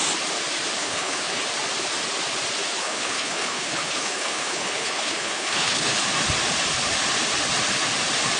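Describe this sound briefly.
Small rocky waterfall.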